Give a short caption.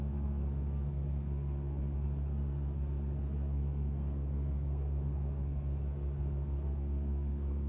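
Cabin drone of a Dash 8-Q200 turboprop airliner in flight: a steady, loud low hum of several stacked tones from its propellers and engines.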